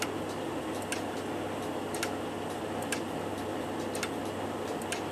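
Hermle 1161-853 grandfather clock movement ticking evenly, about one tick a second, as the repaired movement runs on test.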